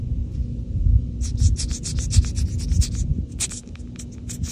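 Irregular scratchy rubbing and handling sounds as a hand moves a small pink toy duck, with a few low bumps.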